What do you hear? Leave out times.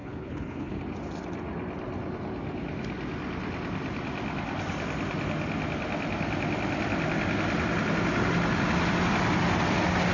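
A box truck drives slowly past close by.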